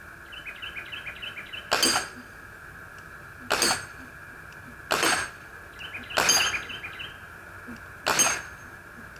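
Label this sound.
air rifle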